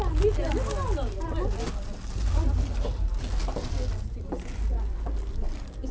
cologne, main station, clothing shop - cologne, main station, clothes shop
clothes shop in the main station mall. recorded june 6, 2008. - project: "hasenbrot - a private sound diary"